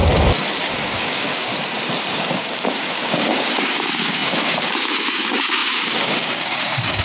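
Garden-scale model train running past on its track: a faint, even wheel-on-rail noise with scattered light clicks. A low wind rush on the microphone cuts off under half a second in.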